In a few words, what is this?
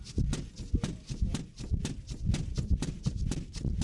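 knocking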